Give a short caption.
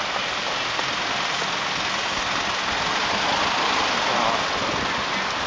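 City street traffic: cars and a bus passing, a steady wash of road noise.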